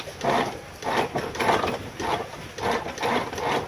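Hand-worked ratcheting deck gear at a catamaran's bow, cranked in regular strokes a little under two a second.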